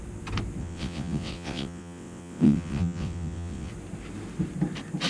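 Light clicks and knocks of tools and metal parts being handled on a boat floor, with one sharper thump about two and a half seconds in, over a low rumble.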